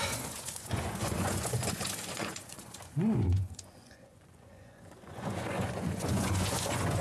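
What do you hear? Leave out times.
Footsteps crunching and sliding on loose rock and gravel, with small stones clicking and knocking together, as someone scrambles over rubble into a mine tunnel. Rough scraping and shuffling comes in two longer stretches.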